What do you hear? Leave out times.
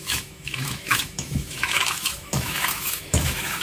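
Hands mixing and squeezing raw seekh kebab mince, bound with gram flour, chopped onion and egg, in a bowl: a fairly faint run of irregular short squishing strokes.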